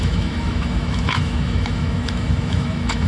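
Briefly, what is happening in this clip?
Light clicks and taps of a clear plastic cassette tape case being handled.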